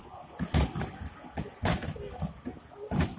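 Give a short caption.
Boxing gloves punching a freestanding heavy bag: a string of irregular dull thuds, sometimes two or three in quick succession.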